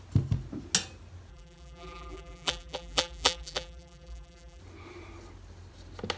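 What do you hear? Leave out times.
Sharp clicks and light knocks in three short clusters.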